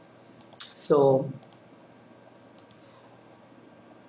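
A handful of short, sharp computer mouse clicks, several in quick pairs, scattered through a few seconds while browser tabs are switched.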